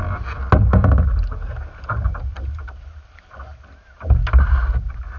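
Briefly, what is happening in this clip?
Water lapping and sloshing against a kayak's hull, heard through a camera mounted on its deck, with a low rumble and several sharp knocks and bumps as the boat is moved about.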